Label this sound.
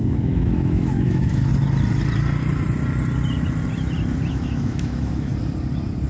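motor vehicle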